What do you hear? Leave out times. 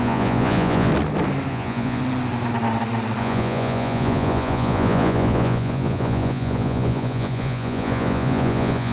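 Tarot 680Pro hexacopter's six electric motors and propellers humming steadily in flight, heard from on board, the pitch wavering up and down as the throttle changes. Gusty wind rushes over the microphone.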